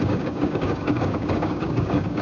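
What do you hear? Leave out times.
LG TurboWash front-loading washing machine tumbling a wet cotton load in its 50 °C main wash: a steady motor hum with water sloshing and laundry splashing inside the drum.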